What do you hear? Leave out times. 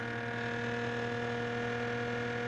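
Mini tractor's engine driving a PTO-mounted KCI shredder, running as a loud, steady hum at constant speed.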